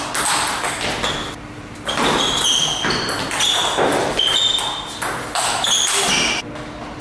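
Table tennis rally: the ball clicking back and forth off the bats and the table in a steady run of hits, each with a short, high ring.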